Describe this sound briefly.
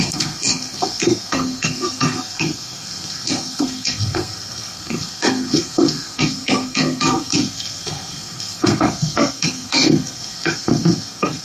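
Wooden spatula stirring and scraping a chopped tomato, pepper and onion mixture in a nonstick frying pan, knocking against the pan in quick irregular runs of taps with short pauses between.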